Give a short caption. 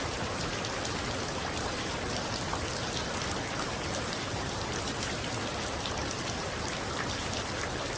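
Steady rain falling on leaves: a constant hiss with many small, scattered drop ticks.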